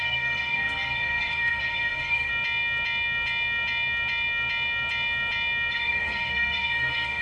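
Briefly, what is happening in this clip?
Railway level-crossing warning bell ringing continuously, a steady high ringing over the low rumble of freight cars rolling slowly past through the crossing.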